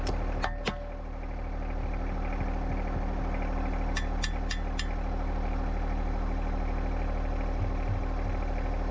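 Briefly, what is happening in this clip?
Compact tractor's diesel engine running steadily at idle.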